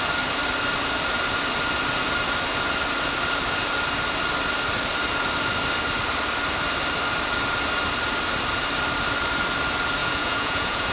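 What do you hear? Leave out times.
Cooling fans of a Dell PowerEdge R730xd rack server running at high speed with a loud, steady jet-like whine.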